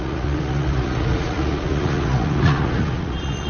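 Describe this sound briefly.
Road traffic heard from inside a moving car: a steady road rumble.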